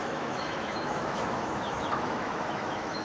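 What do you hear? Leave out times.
A handheld gas canister torch blowing a steady hissing flame into a wood-fired oven.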